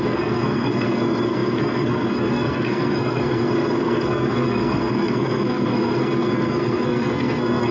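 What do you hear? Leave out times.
Logan metal lathe running steadily at constant speed while a centre drill held in the tailstock is fed by hand into the spinning workpiece.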